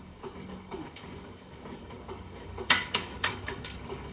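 Aluminium momo steamer tiers and pot clanking as they are handled: a faint click about a second in, then a quick run of about five sharp metal knocks, the first the loudest, over a steady low hum.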